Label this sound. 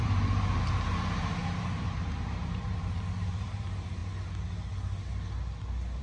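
rumble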